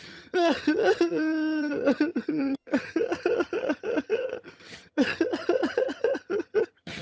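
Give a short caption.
A person crying.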